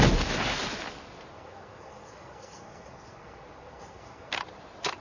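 A sudden heavy thud as a body is thrown down, dying away over about a second. It is followed by a faint background of insect chirping, with two short clicks near the end.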